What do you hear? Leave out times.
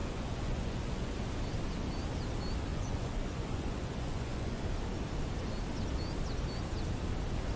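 Steady even hiss of wind through meadow grass and trees.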